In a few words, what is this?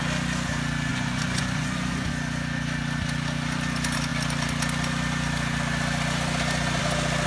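tiller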